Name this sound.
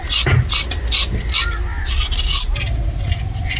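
knife scraping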